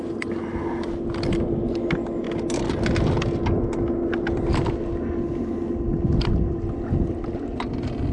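Steady whine of an electric trolling motor holding the boat, with scattered clicks and taps from a spinning rod and reel being handled.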